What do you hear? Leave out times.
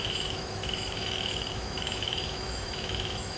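Night chorus of insects and frogs.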